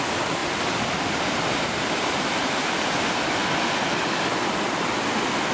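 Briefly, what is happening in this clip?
Whitewater rapids rushing over and around boulders: a steady, loud rush of churning water with no breaks.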